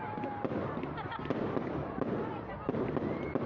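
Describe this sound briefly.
Aerial fireworks bursting and crackling overhead in a dense, continuous volley, with people's voices mixed in.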